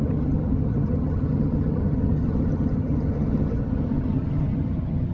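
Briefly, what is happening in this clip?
Jeanneau Sun Odyssey 349 sailboat's inboard diesel engine running steadily under way at night, a constant low drone.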